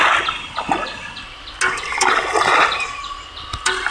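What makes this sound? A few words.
water splashing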